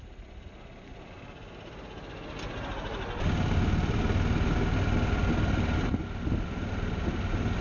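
220-size 5-inch FPV racing quadcopter's brushless motors and propellers spooling up from the ground, with a buzz and whoosh that grows steadily louder. It turns sharply louder about three and a half seconds in as the quad lifts off.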